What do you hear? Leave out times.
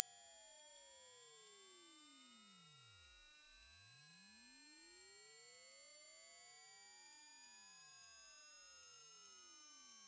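A pure sine test tone from a hearing-test frequency sweep, gliding slowly and evenly upward in pitch from about 10,500 Hz to about 14,000 Hz at a steady loudness.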